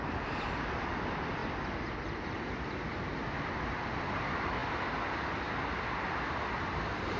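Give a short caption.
Steady wind noise on the microphone: a low rumble under an even hiss, with no distinct events.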